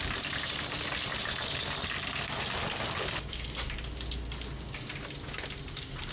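Hot oil sizzling and crackling in a deep fryer as battered alligator meat fries, dropping to a quieter sizzle about halfway through.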